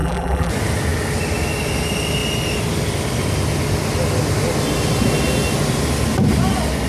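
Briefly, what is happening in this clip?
Heavy mobile crane's diesel engine running steadily as it lifts a concrete bridge girder, with distant voices and a few short high tones coming and going.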